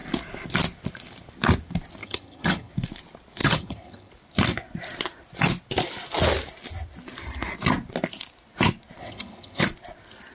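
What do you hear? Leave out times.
Hands kneading a large batch of bread dough in a metal basin.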